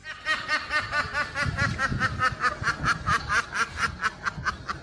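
A flock of ducks quacking together in a fast, steady chatter of short calls, about six a second, starting suddenly just after the start.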